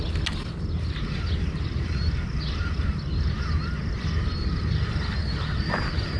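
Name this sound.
bird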